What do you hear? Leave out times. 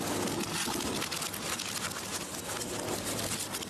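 Industrial twin-shaft shredder's cutter discs crunching through a bicycle and mixed scrap: a dense, continuous run of loud cracks and snaps.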